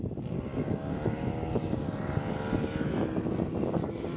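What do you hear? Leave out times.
Open-wheeler race car's engine running hard on the circuit.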